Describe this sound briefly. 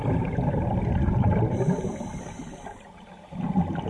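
Recorded underwater: a diver breathing through a regulator, with short hissing inhalations and long gushes of exhaled bubbles.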